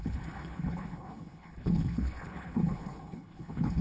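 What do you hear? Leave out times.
A double sculling shell being rowed at race pace.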